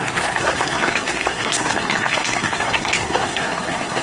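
Pot of chicken and vegetable soup simmering on a gas burner: faint, irregular bubbling and small pops, a couple slightly louder about two and a half and three seconds in.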